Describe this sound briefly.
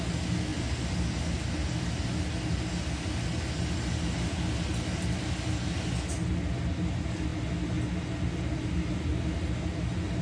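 Steady, loud machinery hum and rumble with several steady low tones, typical of equipment running in a commercial kitchen.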